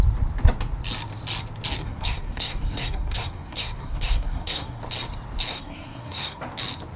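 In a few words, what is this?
ratchet wrench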